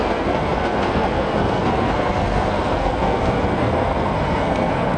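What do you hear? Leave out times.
Kawasaki R160B subway train running past on elevated track, a steady, loud, unbroken train noise of wheels on rail.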